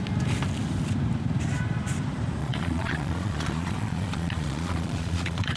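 An engine idling steadily, a low even rumble, with a few short crinkles of a plastic bag about two and a half seconds in and again near the end.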